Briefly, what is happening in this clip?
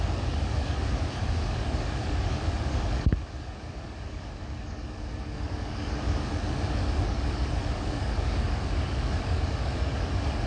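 Wind buffeting the microphone over a steady rush of water pouring over a river weir.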